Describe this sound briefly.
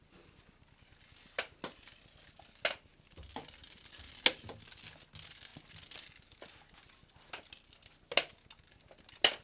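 Plastic hamster exercise balls, each with a hamster running inside, rolling and knocking into one another and into furniture: irregular sharp plastic clacks with softer rattling in between.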